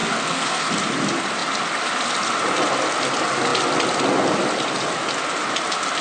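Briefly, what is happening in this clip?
Heavy thunderstorm rain pouring steadily.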